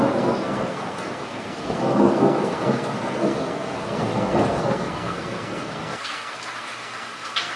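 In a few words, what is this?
thunder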